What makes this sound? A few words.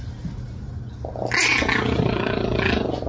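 dog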